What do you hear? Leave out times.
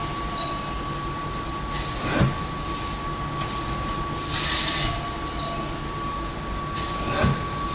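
Paper pulp egg tray forming machine running: a steady mechanical drone with a constant whine.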